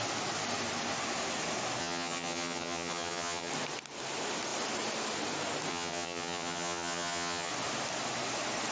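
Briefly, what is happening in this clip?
Heavy rain with floodwater rushing along a street: a steady, dense rush of water noise.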